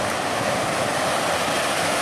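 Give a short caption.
Water rushing over a dam's concrete spillway in a steady roar, growing steadily louder as it comes closer.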